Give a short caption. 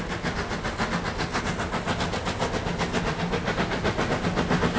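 Steam tank locomotive under steam, hauling coaches and a goods van past close by, with a rapid steady beat and wheels clattering over the rails.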